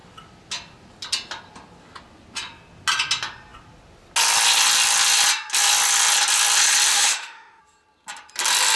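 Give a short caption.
Ratchet wrench tightening bolts: a short run of fast clicking.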